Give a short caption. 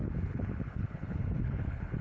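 Wind buffeting the microphone in gusts, over the distant engines of a twin-engine jet airliner taxiing onto the runway.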